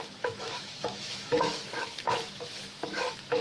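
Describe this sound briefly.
Chopped onions sizzling in oil in a stone-coated wok while a wooden spatula stirs them, scraping and knocking against the pan at an irregular pace over a steady sizzle. A few knocks stand out sharper.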